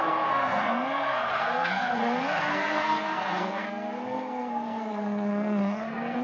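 Two drift cars sliding in tandem: engines revving, their pitch rising and falling as the throttle is worked, over the continuous skid and squeal of tyres spinning into smoke.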